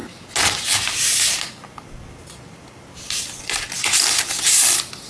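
Hands handling keyboard parts: a sharp knock about half a second in, the loudest sound, followed by about a second of rustling. Then, in the second half, come several light clicks and more rustling.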